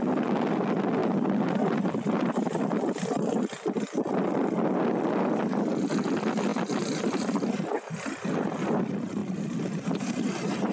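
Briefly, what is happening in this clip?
Small motorcycle engine running steadily while riding along a road, with wind rushing over the microphone and tyre noise. The sound dips briefly a few times.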